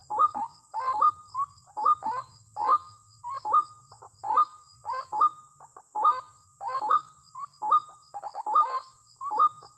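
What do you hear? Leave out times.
White-breasted waterhen calls.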